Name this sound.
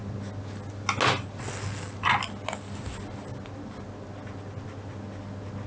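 pen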